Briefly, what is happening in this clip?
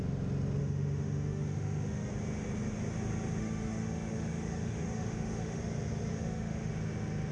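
Aerobatic biplane's piston engine and propeller running loud and steady, with rushing wind heard from the open cockpit.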